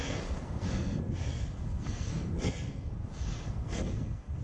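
A hiker walking a dirt trail and breathing hard, with breaths and footsteps coming about twice a second over a low rumble of wind on the microphone.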